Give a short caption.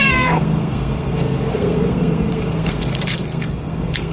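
Kittens meowing, four calls in all.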